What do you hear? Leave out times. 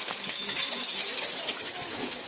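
Heavy rain, with rainwater from a drainpipe splashing onto the pavement: a steady hiss of falling water dotted with small patters.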